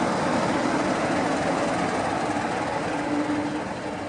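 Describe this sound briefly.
Train of passenger coaches rolling past with a steady rumble of wheels on the rails.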